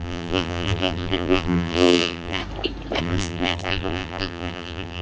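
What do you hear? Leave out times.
A person chewing and biting seafood close to the microphone: a steady run of short clicks and crunches.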